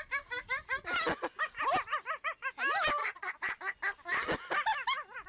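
Rapid, high-pitched laughter-like vocalizing: many short rising-and-falling cackles in quick succession, with a few sharp clicks among them.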